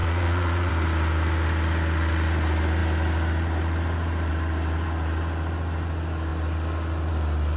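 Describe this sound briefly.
Small crawler bulldozer's diesel engine running steadily with a deep, even hum as the dozer pushes soil.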